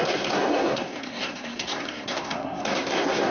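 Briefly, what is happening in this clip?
Metal coins clinking and clattering in an arcade coin pusher machine as coins are dropped in and land on the playfield and against the piles of other coins, a constant run of sharp metallic clicks. A low steady hum runs underneath.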